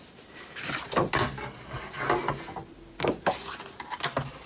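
Plastic cutting plates and a magnetic cutting mat being laid and slid into place on the platform of a die-cutting machine: a series of separate knocks and short clatters, with a sheet of card stock laid on top near the end.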